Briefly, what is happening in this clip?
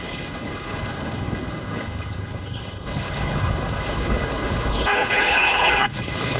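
Street traffic and rain noise in a string of short clips that cut off abruptly one after another.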